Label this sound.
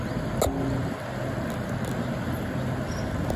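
traffic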